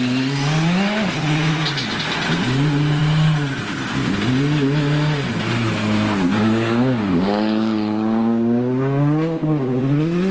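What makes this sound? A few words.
rally car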